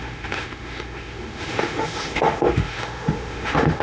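Small items being packed into a cloth tote bag on a table: scattered light knocks and clicks as a notebook, a plastic pencil case and other things are picked up and set down, the loudest about two and a half seconds in and again near the end, with soft fabric rustling.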